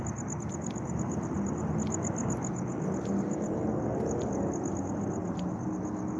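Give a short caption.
Crickets chirping: a steady, pulsing high trill.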